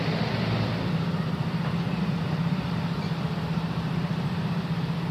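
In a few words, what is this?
train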